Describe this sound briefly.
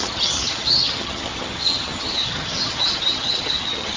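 Steady light rain falling in a forest while birds call.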